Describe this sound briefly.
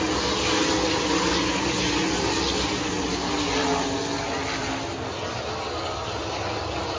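A field of 410 sprint cars racing on a dirt oval, their 410-cubic-inch V8 engines running loud and unbroken.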